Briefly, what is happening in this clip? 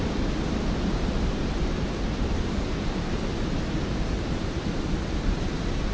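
Wind in trees: a steady rush of noise with small swells, recorded with binaural microphones.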